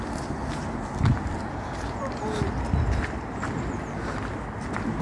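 Footsteps on a rough outdoor path over a steady low rumble of background noise, with one sharp knock a little under a second in.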